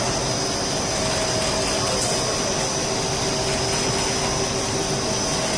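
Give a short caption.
Rotating inner-cooling film blowing machine running: a steady rush of air from its cooling blowers and ducts mixed with the extruder drive.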